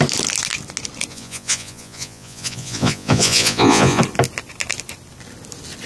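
Foil wrapper of a Magic: The Gathering Dark Ascension booster pack crinkling and tearing as it is peeled open by hand, in bursts of crackle that are loudest at the start and again about three to four seconds in.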